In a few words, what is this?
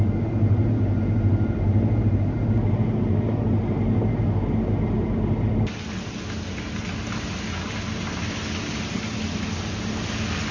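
frying fat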